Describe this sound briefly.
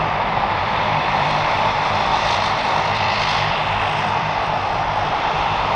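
Twin turboprop engines of a DHC-8 Dash 8 running at taxi power as it taxies past: a steady engine whine over a low propeller hum.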